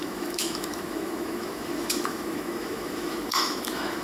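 Mouth sounds of someone eating saucy chicken with her fingers: a few short wet lip smacks and sucking clicks, the sharpest about three and a half seconds in, over a faint steady hum.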